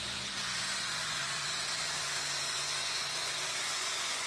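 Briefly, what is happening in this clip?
Turbocharged diesel pulling tractor of the 8,500 lb A-pump class, its engine running flat out under load as it drags a weight-transfer sled down the track. A loud, steady engine note throughout.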